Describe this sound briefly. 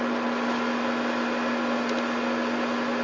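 Steady machine hum with one strong low tone, with a few faint clicks scattered through it.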